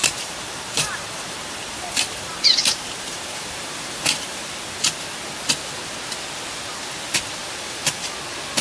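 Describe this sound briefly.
Wooden-handled digging tool chopping into packed earth to dig out a burrow.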